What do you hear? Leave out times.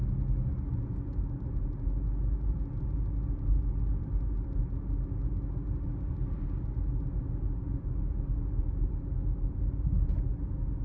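Car driving on a suburban road, heard from inside the cabin: a steady low rumble of engine and tyres.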